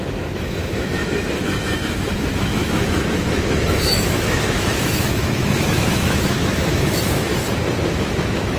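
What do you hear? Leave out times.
Freight train cars rolling past: a steady rumble of steel wheels on rail with rhythmic clicking over the rail joints.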